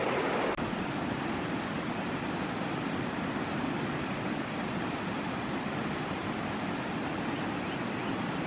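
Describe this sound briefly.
A shallow river running over stones, a steady rushing of water.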